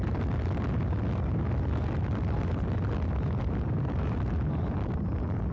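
Steady, loud wind buffeting on the microphone of a moving vehicle, a dense low rumble with road noise underneath.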